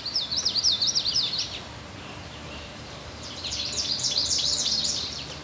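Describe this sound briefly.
American robin nestlings begging to be fed.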